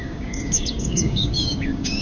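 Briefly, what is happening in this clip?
Songbirds singing.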